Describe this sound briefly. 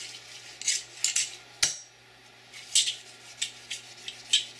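A metal cleaning rod with a bore-polish cloth on its tip worked through a .45 ACP pistol barrel: irregular light metal clicks and scrapes as rod and barrel knock together.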